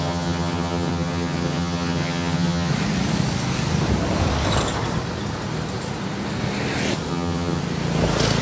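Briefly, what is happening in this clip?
Road traffic.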